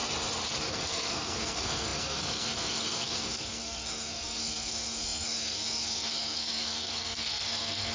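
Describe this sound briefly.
Hyundai 105-bar high-pressure washer running, a steady pump hum under the loud hiss of its water jet blasting a raw potato.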